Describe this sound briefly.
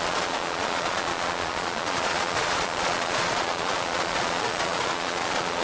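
Loud, steady wind rush over the microphone of a camera on a moving scooter, with no distinct engine note standing out.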